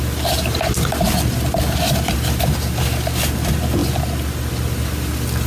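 Solid coconut oil being scooped out of its tub and dropped into a glass measuring cup: faint scraping, squishing and small clicks, most of them in the first half, over a low steady hum.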